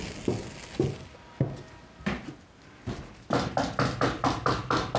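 Footsteps thudding up wooden stairs, about five slow steps, then a quick rap of about eight knocks on a wooden door.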